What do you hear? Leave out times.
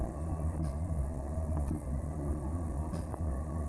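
Railway carriages running along the line: a steady rumble of wheels on track.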